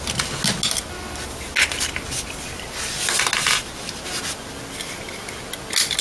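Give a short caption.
Scattered sharp clicks, taps and short scrapes of small plastic and metal parts as a Toyota remote key's plastic shell is pried apart with a small screwdriver and its pieces are handled and set down on a table.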